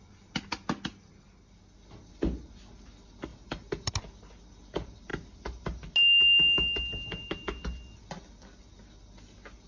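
Hands working bread dough on a countertop: a scatter of light taps and knocks, with one heavier thump about two and a half seconds in. About six seconds in comes a single clear ding that rings on and fades over a couple of seconds.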